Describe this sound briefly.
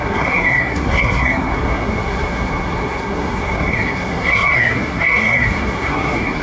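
A bird crying.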